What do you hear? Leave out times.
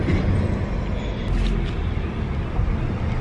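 Car engine and road rumble heard inside the cabin, low and steady, with a few faint clicks.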